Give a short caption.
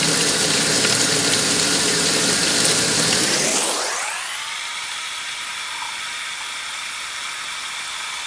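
Magic Chef 20-pound washer filling its tub with water for the rinse.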